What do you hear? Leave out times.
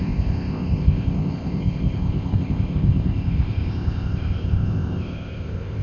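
Diesel engine of an ACE pick-and-carry crane running steadily, with wind buffeting the microphone.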